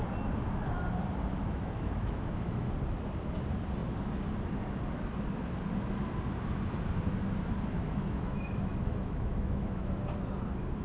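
Steady low rumble of downtown vehicle traffic.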